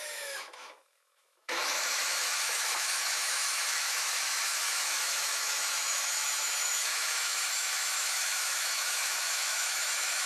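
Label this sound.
table saw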